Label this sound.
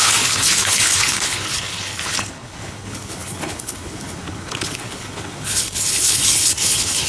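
scrubbing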